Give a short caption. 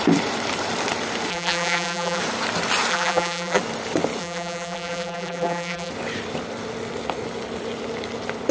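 Olive and apple chutney sizzling in a hot nonstick pan as liquid is poured in.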